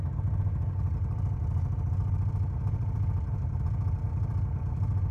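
Snowmobile engine running steadily at idle, a low, even pulsing with no revving.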